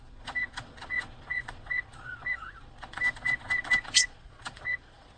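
Sparse, irregular raindrop taps on the car body, heard from inside the cabin, each with a short metallic ping, over a faint steady hum.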